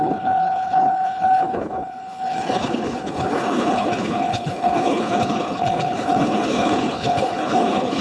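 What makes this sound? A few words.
level crossing bell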